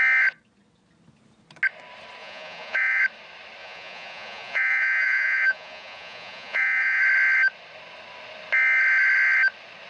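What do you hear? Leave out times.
NOAA Weather Radio alert signalling played through a Midland weather alert radio's speaker.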